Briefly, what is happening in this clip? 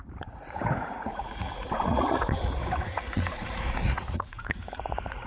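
Muffled water sloshing and gurgling around a GoPro in its waterproof housing as it moves underwater and at the sea surface.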